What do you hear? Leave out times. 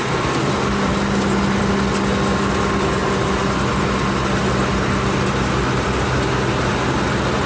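New Holland Clayson 1545 combine harvester with an Alkan straw-chopper attachment running while parked, its engine and threshing machinery giving a loud, steady hum.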